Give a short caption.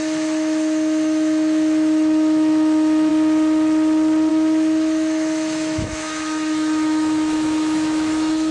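3 hp variable-speed router spinning a Vibe 50 helicopter tail rotor with its blades.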